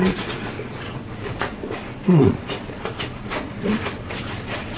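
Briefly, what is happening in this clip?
Eating at the table: fingers picking grilled fish off a foil tray and people chewing make scattered small clicks and crinkles.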